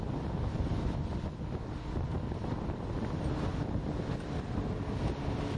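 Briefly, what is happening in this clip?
Wind buffeting the microphone on a speeding motorboat, over the steady drone of its engine and the rush of the wake.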